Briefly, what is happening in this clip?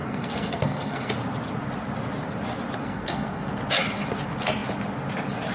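Hands handling and opening a kraft cardboard box.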